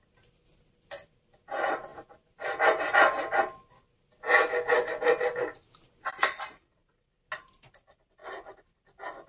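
Ballpoint pen scratching marking lines along a steel square onto metal cable trunking: several rasping strokes about a second long, then a few shorter ones near the end.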